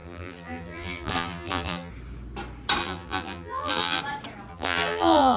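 A handful of sharp knocks and clanks as a frying pan is handled at the stove, followed by short vocal sounds, one falling in pitch near the end.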